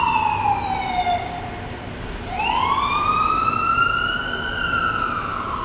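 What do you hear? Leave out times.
Emergency-vehicle siren wailing in two slow rise-and-fall sweeps.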